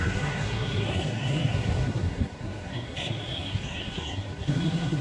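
Car traffic moving through a flooded road: a steady low engine rumble, with a few faint high tones now and then.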